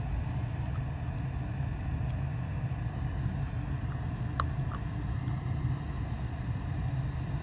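Outdoor background: a steady low rumble with faint on-and-off insect trilling, and a single sharp click about four and a half seconds in.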